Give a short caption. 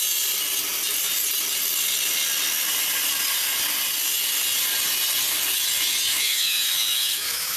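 Handheld angle grinder cutting into a rusty square steel tube.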